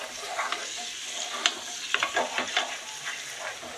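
A wooden spatula stirring and scraping frying onion, ginger-garlic and capsicum masala in an aluminium pressure cooker, with a steady sizzle underneath and irregular knocks and scrapes of the spatula against the pot.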